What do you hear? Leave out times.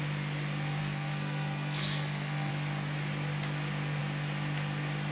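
Rolled-ice-cream machine's refrigeration compressor running with a steady low hum.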